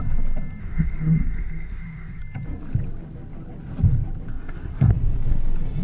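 Sea water lapping and slapping against a plastic sit-on-top kayak hull in uneven pulses, with a sharp knock on the hull about four and a half seconds in.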